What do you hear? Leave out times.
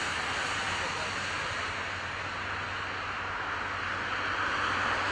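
Heavy diesel trucks and machinery running steadily: a constant low engine hum under a broad rushing noise.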